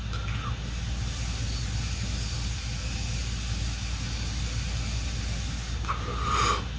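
A long inhalation drawn through a cannabis oil cartridge vape pen: a steady airy hiss lasting about five seconds, ending about six seconds in. A brief throat sound follows near the end.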